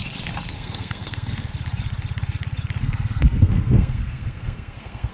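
A small engine running steadily, a fast, even low throb.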